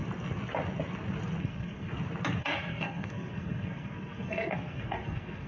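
Chicken in masala sizzling in a non-stick wok while a spatula stirs it, knocking and scraping against the pan several times. Near the end a glass lid clatters onto the pan.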